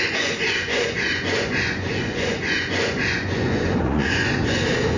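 A young man breathing in quick, frightened gasps, about three short breaths a second.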